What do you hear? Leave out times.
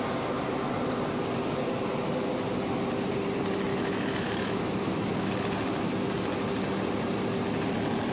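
Double-roller, two-touch textile polishing machine running: a loud, steady machine noise with a constant hum.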